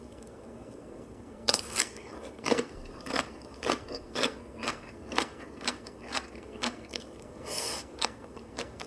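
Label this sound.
chewing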